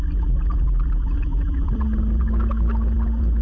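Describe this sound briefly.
The canoe's newly fitted motor runs steadily on the water, a loud low hum with a heavy rumble.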